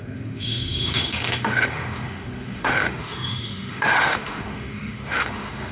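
A metal spoon stirring and scraping a dry powder mix in a glass bowl, with several light clinks of the spoon against the glass.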